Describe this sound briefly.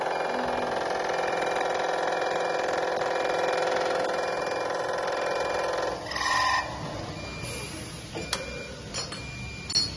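Automatic tube-end boring and chamfering machine working through a cycle.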